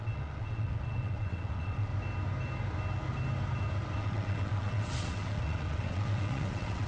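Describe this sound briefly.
BNSF diesel locomotives leading a double-stack container train, approaching with a loud steady low engine rumble. A grade-crossing bell dings steadily above it.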